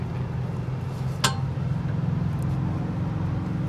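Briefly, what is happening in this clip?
Scattered sharp metallic clinks of brake parts and tools being handled at a car's rear brake caliper, about eight over the span.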